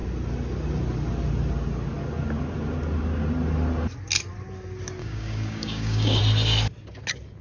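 Low, steady engine rumble. It drops away about halfway through with a sharp click, then swells again and cuts off suddenly near the end.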